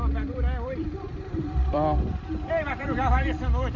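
People talking through most of the clip, over an uneven low rumble.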